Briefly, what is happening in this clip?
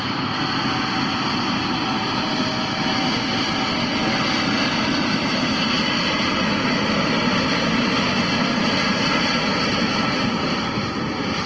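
Boeing 787-8 twin-jet airliner's engines at takeoff power, a steady jet roar that swells as the aircraft rolls past at speed and fades as it moves away down the runway.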